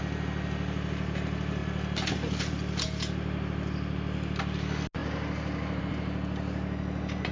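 John Deere 755 compact tractor's three-cylinder diesel running steadily under load, working a PTO log winch against a stump. A few sharp cracks come about two and a half seconds in, the loudest sounds here.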